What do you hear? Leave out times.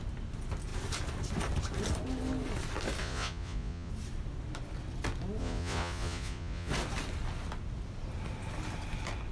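Handmade paper cards being dealt, dropped onto one another and gathered up off a velvet cloth.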